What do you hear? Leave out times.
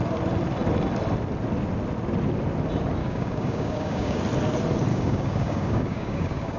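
Motorbike engine running steadily at cruising speed, heard from the moving bike, with wind rushing over the microphone.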